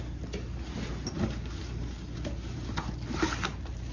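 Rustling and light scrapes of paper and plastic school supplies being pulled out of a fabric backpack by hand, with a few short knocks.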